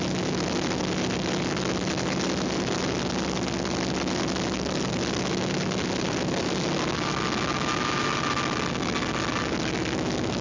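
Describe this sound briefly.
Vintage open-cockpit biplane's engine droning steadily in flight, under heavy wind rushing over the microphone in the open cockpit.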